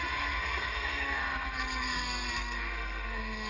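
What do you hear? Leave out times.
Yamaha R1 four-cylinder motorcycle engine in a Sylva Phoenix race car, heard from the cockpit at racing speed.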